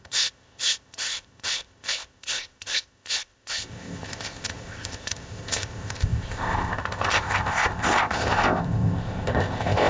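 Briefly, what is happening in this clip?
Thin clear plastic being handled, crackling, rubbing and scraping.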